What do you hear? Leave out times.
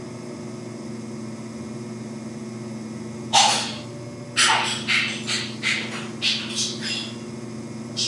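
Electric pottery wheel motor humming steadily.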